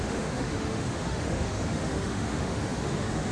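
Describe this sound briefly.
Fast mountain river swollen by monsoon rain, white water rushing over boulders in a steady, loud, even rush.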